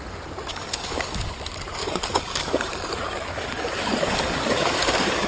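Shallow surf water sloshing and splashing, with short splashes from a small hooked fish thrashing at the surface. The water noise grows louder over the last couple of seconds.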